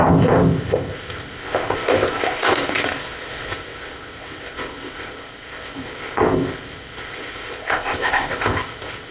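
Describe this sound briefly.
Scattered rubbing and knocking of a long spirit level and hand tools against a wooden door post.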